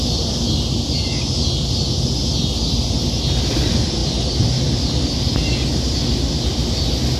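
Outdoor background: wind rumbling on the microphone under a steady high-pitched hiss, with a couple of faint chirps.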